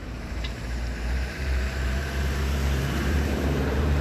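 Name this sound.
vehicle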